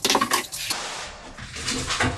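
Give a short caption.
Cordless drill running in a series of short bursts, its pitch sagging in some as the motor takes load, as when driving screws.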